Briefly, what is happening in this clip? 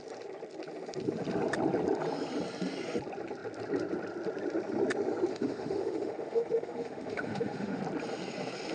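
Scuba diver's breathing heard underwater through the regulator.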